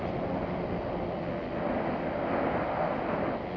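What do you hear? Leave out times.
Motor and propeller of a small model airplane droning, heard from its onboard camera with wind rushing past.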